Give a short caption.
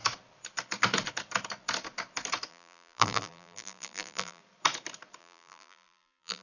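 Typing on a computer keyboard.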